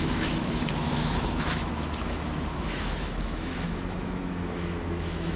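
Steady rush of a fast-flowing, high creek running close by, with a low rumble underneath and a few faint light clicks about a half and one and a half seconds in.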